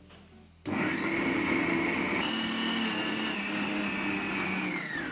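Electric mixer grinder (mixie) starting suddenly about half a second in and running steadily, grinding onion, green chilli, ginger and garlic into a paste in a small stainless steel jar. Its whine steps up slightly in pitch partway through, and near the end it is switched off, the whine falling as the motor winds down.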